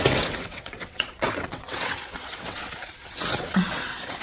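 Thin clear plastic polybag crinkling and rustling as a garment is pulled out of it by hand, with a few sharp crackles.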